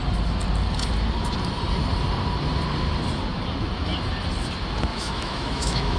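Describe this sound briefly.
Transit-style school bus engines running as the buses pull out and drive past close by, a steady low rumble with a faint steady whine above it.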